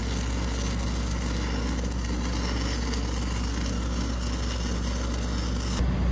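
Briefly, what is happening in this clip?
Stick-welding arc crackling and hissing steadily as a bead is run around a steel pipe elbow, over the steady drone of an engine running underneath.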